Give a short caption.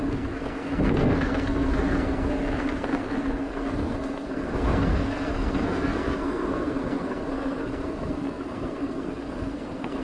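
Mountain bike rolling fast down a dirt fire road: tyre noise on the dirt, wind rumble on the microphone and a steady hum.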